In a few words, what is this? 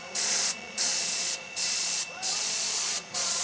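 airbrush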